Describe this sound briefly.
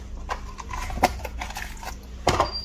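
Scattered sharp clicks.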